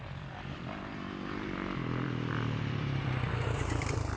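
Motocross bike's engine running at a fairly steady note, growing steadily louder as the bike approaches through the ruts.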